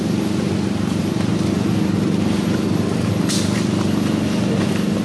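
Steady low motor hum with a rapid, even pulse, and one sharp click about three and a half seconds in.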